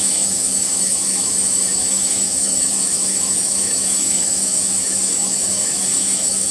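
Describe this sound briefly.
Hankook vertical lathe turning a high-tensile brass ring: a steady high hiss of the cut and of brass chips spraying against the machine guards, over a low machine hum.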